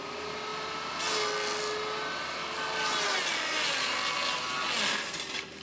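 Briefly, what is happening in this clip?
Baumalight DXA530 excavator tree saw, its hydraulic-driven circular blade spinning and cutting through tree limbs: a steady hum from the blade that sags in pitch as it bites into the wood, with rough, hissing cutting noise during each of a few cuts.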